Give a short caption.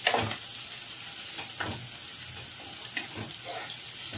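Chopped green capsicum, onion and garlic sizzling in hot oil in a nonstick pan, with a steady high hiss. A wooden spatula scrapes and taps the pan as the vegetables are stirred, giving scattered clicks, a few of them louder.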